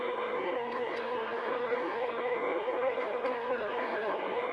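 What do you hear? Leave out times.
Clausing Boravia SUS63H2000 engine lathe running under power, a steady whine with a few faint ticks.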